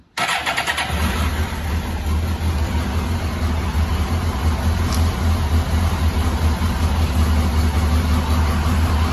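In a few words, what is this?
motorcycle engine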